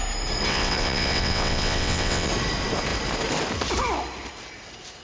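A passing train, its low rumble mixed with a thin steady squeal of the wheels, fading away over the last couple of seconds.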